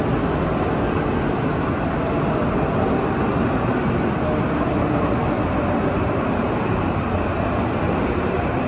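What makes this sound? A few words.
train station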